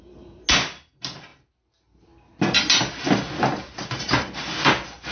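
A scored porcelain tile strip snapping under tile-breaking pliers: a sharp crack about half a second in and a smaller snap just after. Then a run of knocks and clatter as the pliers are laid down on the board and the tile is handled.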